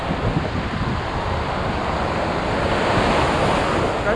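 Surf breaking and washing up a sandy beach, the wash swelling about three seconds in, with wind buffeting the microphone.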